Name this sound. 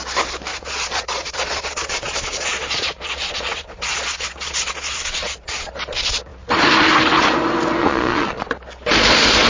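sander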